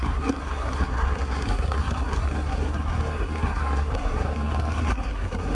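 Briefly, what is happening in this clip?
A racing kart's engine running at speed on track, heard from a camera mounted on the kart, over a steady deep rumble.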